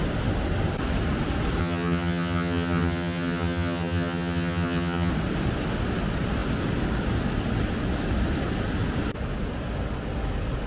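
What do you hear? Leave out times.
Mountain stream rushing over rocks and small cascades, a steady loud roar of white water.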